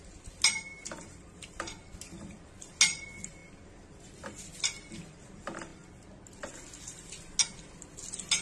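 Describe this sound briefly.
Rice being washed by hand in water in a stainless-steel bowl, with a soft swishing of grains and water. About eight sharp clinks against the steel bowl are scattered through it, and after the loudest ones the bowl rings briefly.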